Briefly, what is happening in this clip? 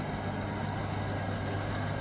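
Rice combine harvester's diesel engine running steadily, with a constant low hum.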